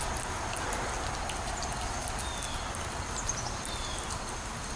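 A cat eating wet food from a bowl: soft, irregular chewing and smacking clicks over a steady outdoor background hiss.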